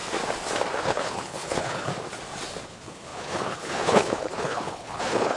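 Towel being scrubbed over a plastic tent floor sheet to wipe up rainwater: a continuous rustling scrub that swells and eases a few times.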